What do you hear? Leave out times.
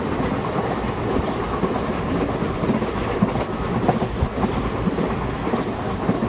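A moving train heard from inside a carriage: the steady running noise of wheels on the rails, with a few sharper clicks.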